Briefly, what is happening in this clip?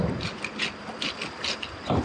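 Irregular hollow knocks and sharp light clicks, typical of fishing gear being handled in a metal boat.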